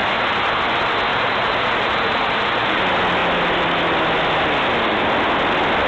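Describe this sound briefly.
Steady loud rush of airflow and motor noise picked up by a camera riding on a small airplane in flight.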